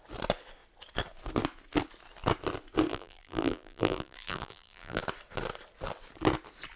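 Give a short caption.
Close-miked biting and chewing of white, snow-like frozen ice: a continuous run of rapid, crisp crunches.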